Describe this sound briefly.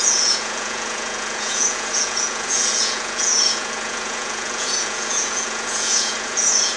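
Ospreys calling at the nest.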